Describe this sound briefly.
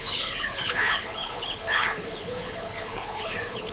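Chickens clucking.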